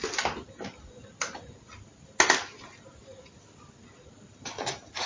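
Handling noise from a zippered fabric pouch as a body lotion bottle is put into it: a handful of short clicks and rustles, the sharpest about two seconds in.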